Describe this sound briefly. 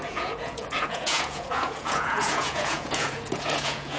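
Cimarrón Uruguayo dog panting close to the microphone, in quick, irregular breathy puffs.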